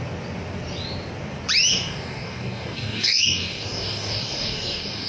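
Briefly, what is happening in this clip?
Female canary calling for a male.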